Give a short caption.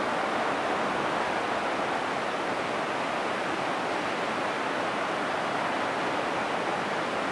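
Whitewater rapids of a mountain river rushing over boulders: a loud, steady rush of water that does not change.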